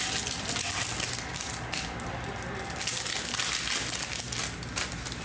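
Foil wrappers of Panini Donruss Elite football card packs crinkling and tearing as they are ripped open by hand.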